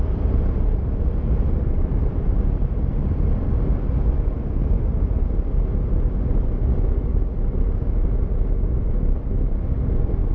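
Yamaha Tracer 9 GT's three-cylinder engine running steadily while riding along at an even speed, mixed with wind rush on the helmet-mounted camera.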